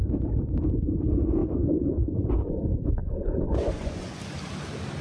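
Muffled underwater sound through a waterproofed camera: a low, uneven rumble with scattered knocks as a wooden stick is worked against a blue crab gripping it. About three-quarters of the way through it cuts abruptly to a steady open-air hiss of shallow water and wind.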